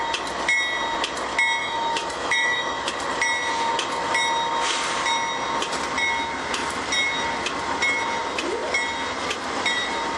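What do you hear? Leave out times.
Canadian Pacific GE AC4400CW diesel locomotives running as they lead a long intermodal train past, with the steady rumble of the train on the rails.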